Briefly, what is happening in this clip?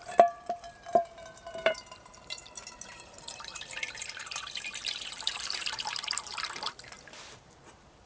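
Water pouring from the push-button spigot of a Stanley water jug into a pot.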